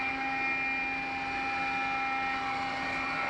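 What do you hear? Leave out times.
iRobot Scooba floor-washing robot running: its brush and wet-vacuum motors give a steady whine with several held tones over a low hum, which fades and comes back a few times as it works.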